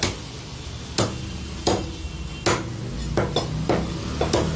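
A cleaver chopping through chicken meat and bone on a wooden log chopping block: a run of sharp chops, about one a second at first and coming faster near the end.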